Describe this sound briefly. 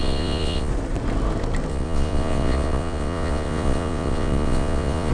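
TVS Apache RTR 200 4V's single-cylinder engine running as the motorcycle is ridden on a wet road, its pitch rising and falling with the throttle, over a steady hiss of wind and wet-tyre spray.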